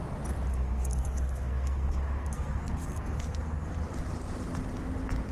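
Street ambience: a steady low rumble of distant city traffic with scattered light taps and clicks, a few sharper ones near the end.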